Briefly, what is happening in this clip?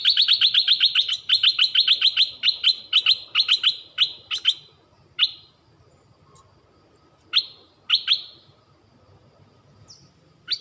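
Nok dok taeng songbird calling from its cage.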